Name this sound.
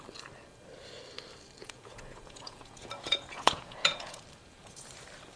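chewing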